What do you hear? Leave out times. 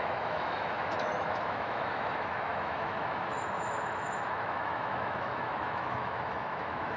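Steady rolling noise of a freight train's tank cars moving away down the track.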